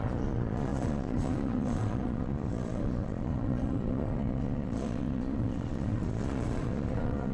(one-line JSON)
{"title": "Zürich West, Schweiz - Toni-Areal, Foyer", "date": "2014-12-31 11:00:00", "description": "Toni-Areal, Foyer, Zürich West", "latitude": "47.39", "longitude": "8.51", "altitude": "408", "timezone": "Europe/Zurich"}